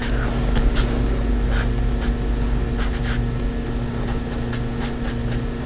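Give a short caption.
Foam-padded ink blending tool dabbing and rubbing ink onto a paper colouring page: a run of soft, irregular taps and short scrubs on paper.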